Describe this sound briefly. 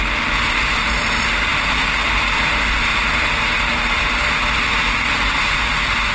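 Off-road motorcycle running steadily along a gravel road, heavy wind rush over the microphone covering the engine.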